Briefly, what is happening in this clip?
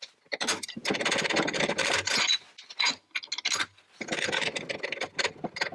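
Metal shop handling sounds: steel parts and tooling clinking and knocking against the mill vise.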